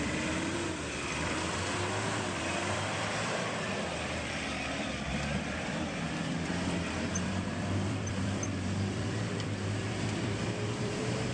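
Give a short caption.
A 4x4 pickup truck's engine revving as it drives through deep mud.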